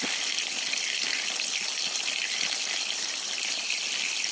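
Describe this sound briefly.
Food sizzling on a barbecue.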